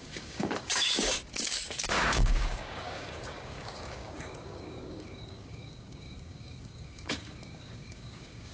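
A small pistol, a derringer, fired once at close range: a loud bang with a deep low end about two seconds in, just after a sharp hissing snap. A low steady background with a faint high tone follows, broken by one sharp click near the end.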